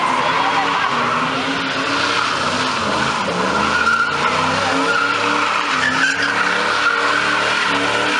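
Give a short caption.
Muscle-car engines revving hard and repeatedly during burnouts, the pitch rising and falling over the steady screech and hiss of spinning rear tyres on asphalt. Several cars take their turn in succession, with abrupt changes where one burnout gives way to the next.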